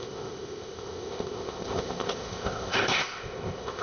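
Pencil lead scratching faintly on paper as the outline of a vase is drawn, then two sharp knocks about three seconds in as the pencil is set down on the paper.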